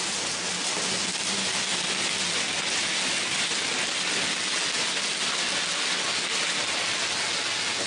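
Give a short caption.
N-scale model freight train rolling past close by.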